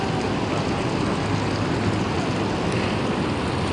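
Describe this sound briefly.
Steady city street noise: an even rushing hiss of traffic with no distinct event standing out.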